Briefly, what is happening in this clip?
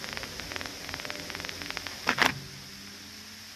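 Steady hissing static from an AccuTrak VPE ultrasonic leak detector as it picks up an R-22 refrigerant leak on an indoor coil's copper tubing.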